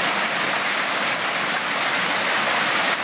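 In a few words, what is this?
stream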